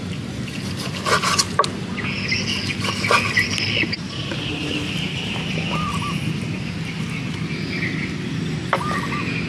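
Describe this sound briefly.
A large kitchen knife slicing raw beef on a wooden cutting board.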